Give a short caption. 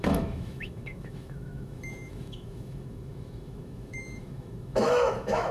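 Built-in microwave being set.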